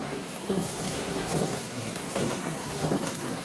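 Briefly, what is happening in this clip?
Automatic press making concealed-hinge parts, cycling in a steady rhythm.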